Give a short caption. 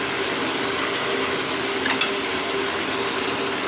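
Thin fish curry gravy boiling in a non-stick pan with pieces of pomfret in it: steady bubbling over a faint low hum.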